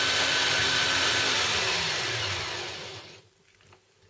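Taurus electric food chopper running, its blades grinding Maria biscuits into crumbs with a steady whine. After about two seconds the motor is released and winds down, its pitch falling as it fades, and it stops about three and a half seconds in.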